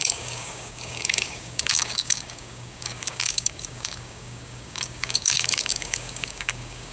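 Small wooden toy hand car being handled and turned in the fingers: short clusters of light clicks and taps, several times.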